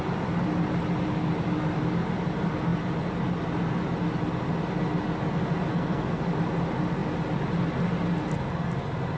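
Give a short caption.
Diesel engines of KiHa 261 series limited express railcars running, a steady low hum with a deep tone and overtones.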